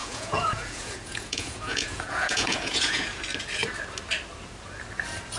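A few faint clicks and light taps over near silence, with faint voices in the background.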